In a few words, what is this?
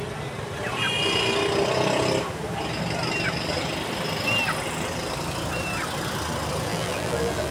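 bird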